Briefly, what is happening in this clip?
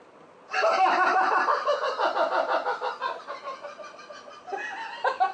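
Two men laughing heartily in rhythmic bursts.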